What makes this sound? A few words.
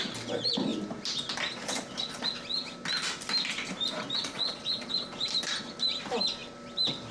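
chick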